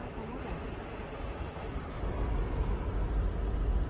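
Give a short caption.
Car travelling on a highway, heard from inside the cabin.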